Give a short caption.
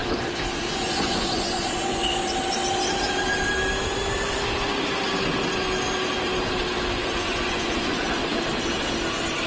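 Go-kart engine running at speed.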